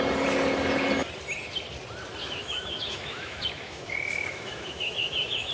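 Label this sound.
food processor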